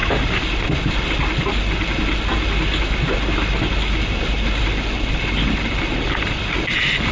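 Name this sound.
puppy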